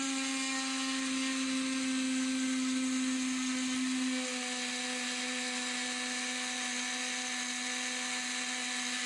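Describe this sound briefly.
Dremel rotary tool running at about 15,000 RPM with a 1/8" 60° V-bit, thread milling mild steel: a steady high whine over a hiss.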